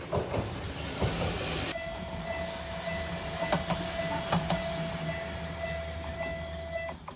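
An electric train running past a level crossing: low running rumble with sharp clicks of wheels over rail joints, and a steady high tone over it from about two seconds in. The sound cuts and fades out to silence near the end.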